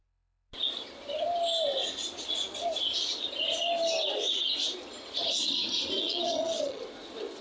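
Birds calling: a low, arched, cooing call repeated several times over high chirping and twittering.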